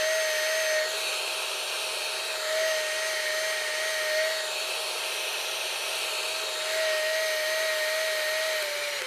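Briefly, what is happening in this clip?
Heat gun running, its fan motor's whine over rushing air as it heats heat-shrink tubing on a spliced extension cord.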